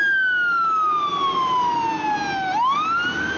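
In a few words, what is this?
fire engine siren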